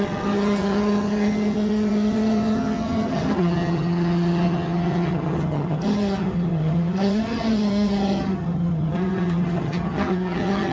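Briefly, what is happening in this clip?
A 1997 Honda Civic 1.5's four-cylinder engine, heard from inside the cabin of the race car at full race pace. Its revs climb slowly through long pulls.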